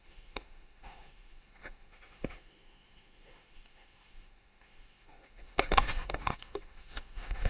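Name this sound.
speech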